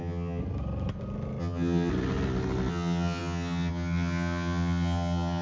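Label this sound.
ATV engine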